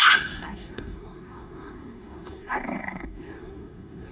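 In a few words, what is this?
dog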